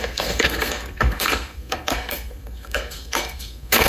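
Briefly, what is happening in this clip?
Chocolate chips being dropped into a stainless-steel mixing bowl of batter: scattered light clicks and taps.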